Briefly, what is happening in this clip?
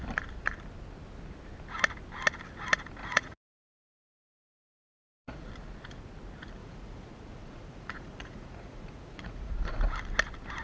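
Footsteps crunching and brushing through tall dry grass and weeds, coming in short irregular clusters of crackles and rustles.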